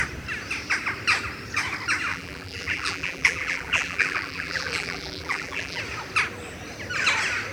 Soundscapes > Urban
jackdaws swift sumer evening at Rostrenen 1
Jackdaws, swifts, sparows pigeons and other birds at the evening in Rostrenen. Birds are flying aroud in a large place. Some cars and other anthropic sounds.
field-recording, birds, village, ker-breizh, Britany, evening, swift, city, Rostrenen, France, jackdaw, jackdaws, summer, Breizh, ambiance